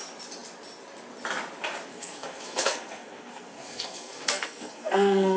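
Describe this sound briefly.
Scattered knocks, clicks and clinks of dishes and kitchen utensils being handled.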